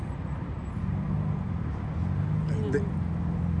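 Low, steady rumble of a nearby car engine and road traffic, growing louder about a second in.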